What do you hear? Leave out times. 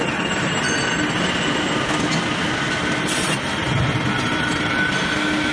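Steady din of machinery on an automated forging line, with a low hum and a thin whine that rises slowly in pitch throughout.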